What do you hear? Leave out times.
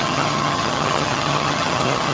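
Steady rushing hiss and hum with a few faint tones held throughout, broken by a few isolated sharp clicks.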